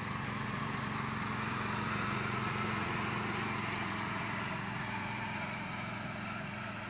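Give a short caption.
Red riding lawn mower's engine running steadily as it drives across the lawn.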